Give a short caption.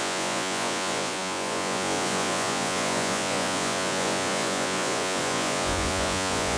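Mountain stream rapids.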